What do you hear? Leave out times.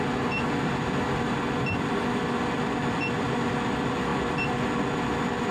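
A 25 kW induction heater working a crucible coil, heating a load of rivets from cold.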